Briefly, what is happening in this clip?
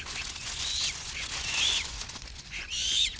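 Eurasian coots calling and mallards quacking.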